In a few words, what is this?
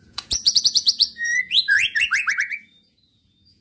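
songbird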